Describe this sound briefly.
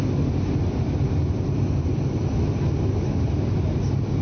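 Loud, steady cabin drone of an ATR 72-600's Pratt & Whitney PW127 turboprop and its spinning propeller, heard from a window seat right beside the engine during the descent to land.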